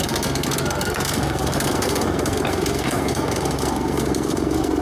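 An engine running steadily with a fast, even pulsing rattle, growing a little louder near the end.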